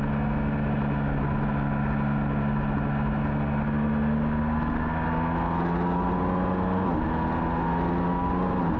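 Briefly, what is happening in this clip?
Onboard sound of a middleweight superbike racing motorcycle under hard acceleration.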